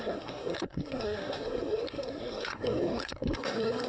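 Seawater sloshing and gurgling right at a camera held at the surface by a swimmer, with a few sharp close splashes about a second in and again near three seconds.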